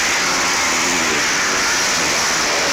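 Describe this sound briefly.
Motocross bikes racing past, their engines revving up and falling off again and again, loud on the microphone.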